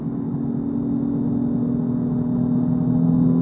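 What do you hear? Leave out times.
BMW M4 Competition's twin-turbo straight-six pulling under throttle in fourth gear, heard inside the cabin, its pitch climbing slowly and steadily as the car accelerates.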